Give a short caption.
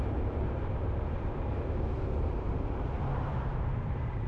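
A motor vehicle running steadily.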